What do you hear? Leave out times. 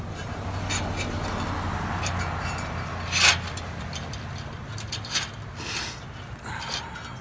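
Rusty chainsaw chain rattling and clinking against a steel pipe and a steel welding table as it is wrapped around the pipe by hand, with a few sharper metal clinks.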